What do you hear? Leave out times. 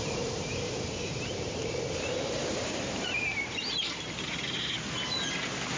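Outdoor nature ambience.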